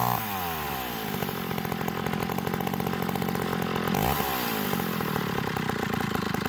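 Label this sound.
chainsaw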